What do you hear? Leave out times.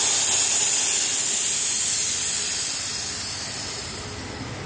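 Air rushing out of a Splendor Plus motorcycle's tubeless tyre through the open valve stem after its valve core is unscrewed, deflating the tyre.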